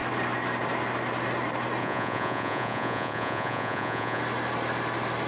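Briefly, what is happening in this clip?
Single-engine light aircraft's engine and propeller droning steadily, heard from inside the cabin.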